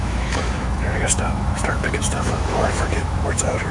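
A person whispering a few low words, with sharp hissing 's' sounds.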